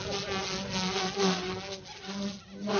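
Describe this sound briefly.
Goosky S2 electric RC helicopter flying 3D aerobatics: a buzzing whine from the rotors and brushless motor that repeatedly rises and falls in pitch and loudness as it manoeuvres.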